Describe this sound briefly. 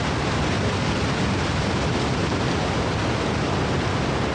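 Steady, even wash of surf on a seashore, with no single wave breaking out of it.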